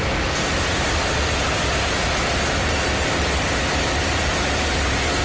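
Ship's engine-room machinery running: loud, steady noise with a deep hum under a wide hiss.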